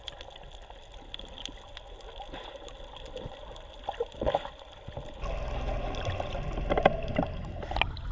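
Water gurgling and bubbling around a submerged camera, with many small clicks. It gets louder and fuller about five and a half seconds in.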